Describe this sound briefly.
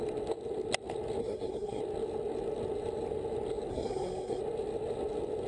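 Steady rushing of wind and tyre noise from a road bike rolling along asphalt, picked up by a handlebar-mounted camera, with a few brief sharp clicks from bumps in the road.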